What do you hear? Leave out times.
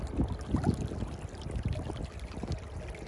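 Shallow creek water trickling and splashing over rocks and gravel, a steady, irregular babble.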